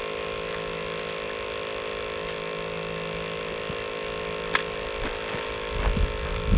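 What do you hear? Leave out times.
A steady hum made of several even tones.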